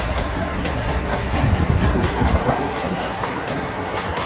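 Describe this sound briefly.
Electric multiple-unit passenger train running along the tracks.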